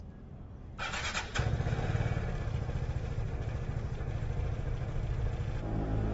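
Vespa GTS 300's single-cylinder four-stroke engine is cranked by its electric starter on a freshly fitted battery. The starter whirs for about half a second about half a second in, then the engine catches and settles into a steady idle.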